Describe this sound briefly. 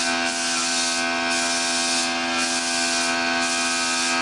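An air compressor hums steadily while a paint spray gun hisses on and off in bursts as its trigger is pulled and released.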